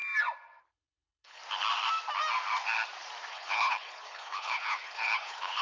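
A flock of flamingos calling together as they take off over water: a dense, noisy chorus of overlapping honks starting about one and a half seconds in. Before it, a short whistle-like sliding tone fades out in the first second.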